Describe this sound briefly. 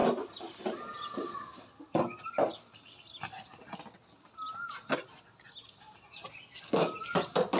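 Beagle puppy playing on a concrete floor: irregular clicks and scuffling in bursts, with a few short high chirps now and then.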